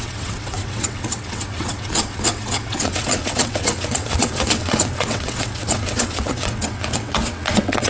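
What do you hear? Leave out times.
Wire balloon whisk stirring flour into cake batter in a glass bowl.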